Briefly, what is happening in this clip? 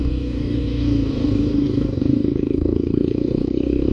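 Motorcycle engine running as the bike rides along at low speed.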